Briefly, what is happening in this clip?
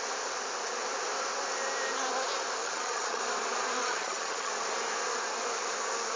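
A honeybee swarm buzzing steadily as it moves into a hive.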